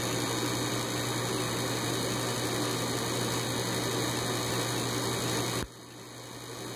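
Gas furnace draft inducer fan motor running steadily with an electrical hum during the ignition sequence, while the hot surface igniter slowly heats. About five and a half seconds in comes a sharp click, after which the sound drops abruptly and builds back up.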